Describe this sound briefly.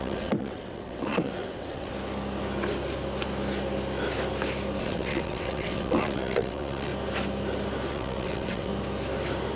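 Long-handled wash brush scrubbing a JCB Fastrac tractor's bonnet over a machine's steady hum, with a few sharp knocks along the way.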